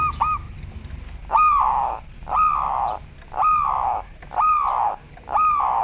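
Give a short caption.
Zebra dove (perkutut) cooing: a quick run of short notes.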